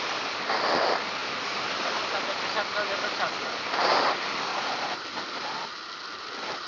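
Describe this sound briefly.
Wind buffeting a head-mounted action camera's microphone, mixed with bicycle tyres rolling on tarmac.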